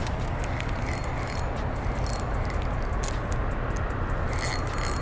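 Steady outdoor background noise with a low rumble, broken by scattered light clicks and taps from handling the rod and reel.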